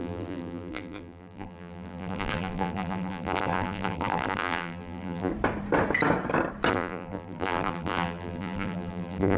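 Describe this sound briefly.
Ice cubes dropped by hand one at a time into an empty glass jar, clinking against the glass and each other in a long string of sharp clinks.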